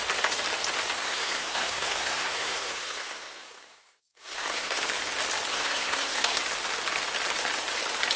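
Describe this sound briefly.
Rain recording.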